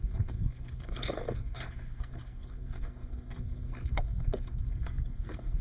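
Wind buffeting the microphone over a steady low hum from the boat, with scattered light clicks and rustles as hands work small fishing tackle.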